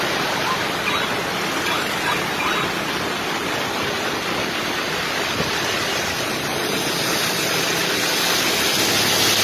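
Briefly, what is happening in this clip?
Heavy typhoon rain falling on a wet road surface: a steady, even rush.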